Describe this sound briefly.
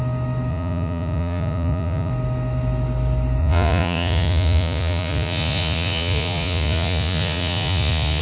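M1A2 Abrams tank's gas turbine running with a steady humming whine of several tones.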